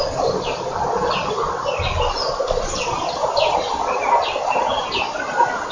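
Birds calling at dawn: a short, sharp chirp repeats about every three-quarters of a second over a busy mix of lower bird calls.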